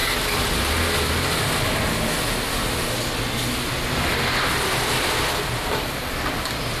walking in the Vegetables and fruit wholesale market, traffic sound, Binaural recordings, Sony PCM D100+ Soundman OKM II